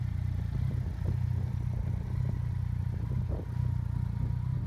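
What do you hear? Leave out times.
A Yamaha MT-09 Tracer's three-cylinder engine, fitted with an aftermarket Scorpion exhaust, idling steadily in neutral.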